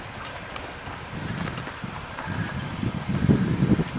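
Footsteps crunching in packed snow, faint at first and growing louder and more regular from about three seconds in.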